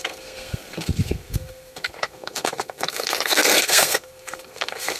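Sauce-mix packets crinkling and rustling as they are opened and shaken out into a pot, with a few light knocks and short crackly rustles.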